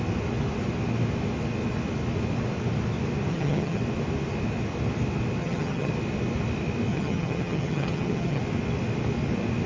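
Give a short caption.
Steady room tone: a low hum and hiss with a faint, steady high whine, and no distinct events.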